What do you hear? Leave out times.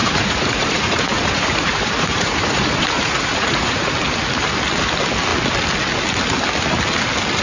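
Steady light rain falling, a soft even patter of drops.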